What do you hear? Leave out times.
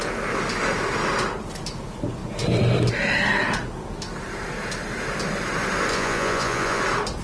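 A person blowing by mouth onto wet poured acrylic paint to push it out into a bloom.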